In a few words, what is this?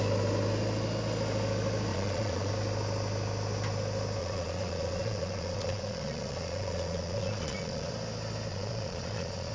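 tractor engine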